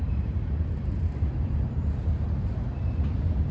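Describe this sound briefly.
Norfolk Southern freight train rolling past: a steady, loud rumble of the cars, with a few sharp clicks of wheels over the rails.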